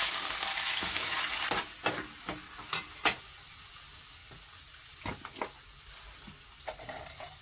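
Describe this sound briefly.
Minced meat frying in hot oil in an aluminium pan on a gas-cylinder burner.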